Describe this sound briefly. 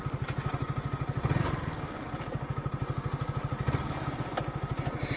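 Motorcycle engine running at low revs with a fast, even low pulse.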